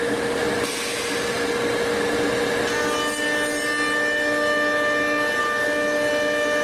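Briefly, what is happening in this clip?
High-speed router motors of a CSR-700 automatic stair trencher running steadily while routing tread housings into a wooden stair stringer.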